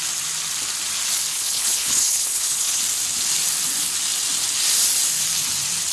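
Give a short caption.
Chopped tomatoes and chicken necks sizzling in hot mustard oil in a metal karahi, with a steady hiss as they are stirred with a wooden spatula.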